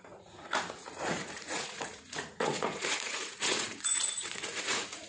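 Cardboard bearing box being opened, then the clear plastic bag around a pillow-block bearing crinkling as it is unwrapped by hand: irregular rustling and crackling, loudest in the second half.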